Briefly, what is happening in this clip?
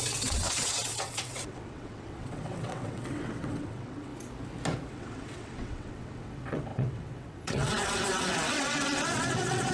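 Scattered clicks and knocks of hands working mounting hardware.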